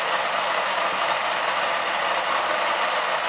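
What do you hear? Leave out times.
A modified Hot Wheels booster's small electric motor and spinning drive wheels whirring steadily, run at 4.5 volts from an adapter instead of its two D batteries.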